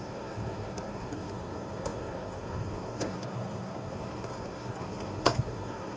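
Computer keyboard typing, faint, with sparse keystroke clicks and one louder click near the end.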